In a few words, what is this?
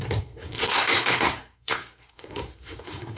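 packing tape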